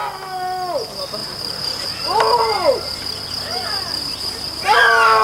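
A voice sounding drawn-out notes that slide up and fall away, about four times, the last the loudest, over a steady high-pitched whine.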